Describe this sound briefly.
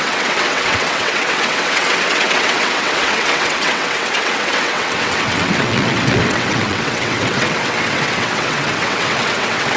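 Heavy rain falling steadily on a roof and the surrounding trees, an even hiss throughout.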